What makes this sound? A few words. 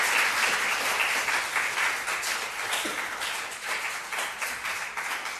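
audience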